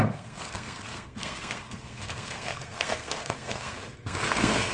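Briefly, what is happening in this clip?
Plastic bubble wrap being handled and pulled open by hand.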